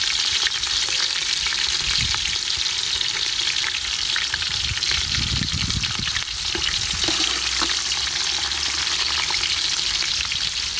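Chopped onions sautéing in hot vegetable oil in a large pot: a steady, loud sizzle dotted with small crackles and pops.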